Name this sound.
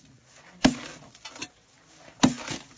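pick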